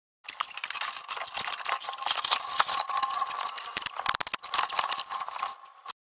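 A thin ceiling panel being pushed up and shifted against wooden ceiling framing, rattling, scraping and knocking irregularly, with a quick cluster of sharper knocks about four seconds in. The sound starts about half a second in and cuts off abruptly near the end.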